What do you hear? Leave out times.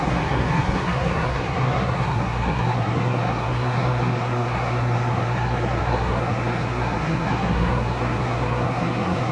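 Heavy diesel farm machinery running steadily at a constant engine speed.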